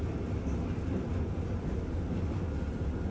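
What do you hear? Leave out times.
LM-99AVN tram heard from inside the passenger cabin while running along the track: a steady low rumble of wheels on rails, with a few sharp clicks scattered through.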